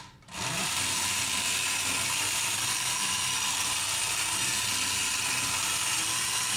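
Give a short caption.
Battery-operated 1950s Linemar R-35 tin robot's electric motor and gear train running as it walks, a steady mechanical whirring.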